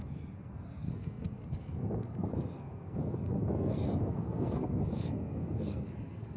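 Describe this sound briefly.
City street traffic.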